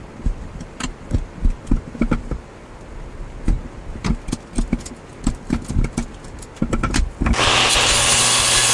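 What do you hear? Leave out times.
Hammer blows on a wood chisel chopping a mortise into a fir table leg: a few hard strikes and many lighter taps, spaced apart.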